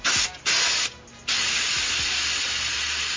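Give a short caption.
Aerosol spray can hissing: two short bursts.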